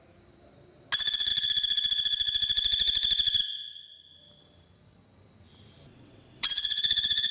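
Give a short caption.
Common flameback woodpecker calling.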